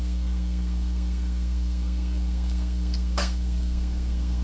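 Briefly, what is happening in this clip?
Steady electrical mains hum, with a few faint clicks from hands handling thread and materials at the tying vise.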